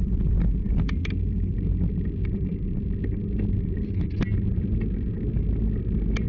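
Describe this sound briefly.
Handlebar-mounted camera on a moving mountain bike: a loud, low rumble of wind and trail vibration through the mount, with sharp knocks and rattles as the bike hits bumps.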